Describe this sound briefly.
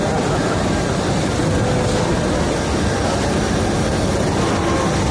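Cosmec Fox 22 CNC router running, an even, unbroken machine hum and hiss.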